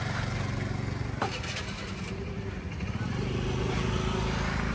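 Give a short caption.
A small engine running steadily.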